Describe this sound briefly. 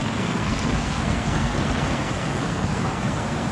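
Small river running over little cascades, a steady noise of flowing water.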